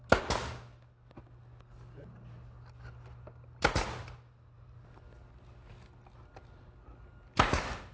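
A nail gun fires three times, about three and a half seconds apart, driving fasteners into the joints of a wooden railing panel. Each shot is a sharp crack with a brief tail.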